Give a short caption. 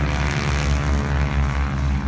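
Propeller airplane engine droning loudly as the aircraft flies past.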